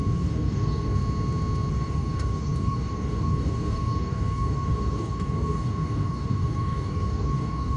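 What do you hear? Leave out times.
Cabin noise inside a Boeing 737 jet airliner during the climb after takeoff: a loud, steady rumble of the jet engines and airflow, with a steady high whine running over it.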